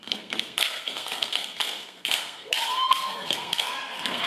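Many feet stepping and stomping on a hard floor in a group dance: a run of sharp taps and thuds. Several voices call out from about halfway through.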